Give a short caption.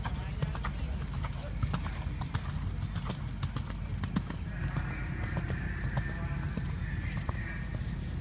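Hoofbeats of a horse cantering on sand arena footing, muffled under a steady low rumble.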